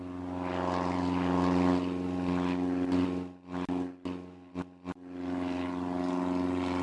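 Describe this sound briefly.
Piston-engined propeller airplane running steadily.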